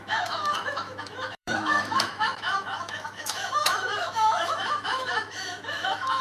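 People chuckling and laughing amid indistinct voices, with a few sharp clicks; the sound cuts out for a moment about one and a half seconds in.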